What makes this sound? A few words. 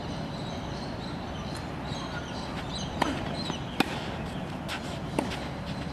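tennis ball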